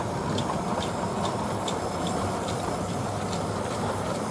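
Model train, a steam locomotive hauling coaches, running on the layout's track: a steady whirr of motor and rolling wheels with regular clicks about twice a second as the wheels cross the rail joints.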